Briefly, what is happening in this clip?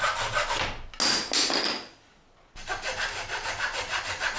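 Small hand plane shaving the edges of thin wooden kayak ribs: a series of about a dozen strokes of uneven length, each a rasping scrape with a fine chatter, separated by short pauses.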